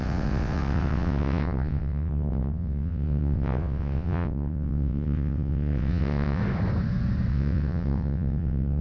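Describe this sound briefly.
Snowmobile engine running at speed through deep snow, its pitch rising and falling with the throttle, mixed with repeated bursts of rushing noise from wind and snow spray.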